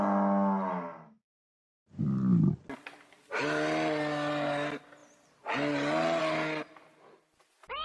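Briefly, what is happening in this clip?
A run of short, separate animal calls with brief silences between them.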